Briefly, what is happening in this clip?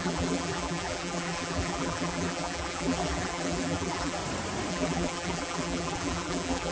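Mountain stream water rushing steadily over rocks, a constant even hiss.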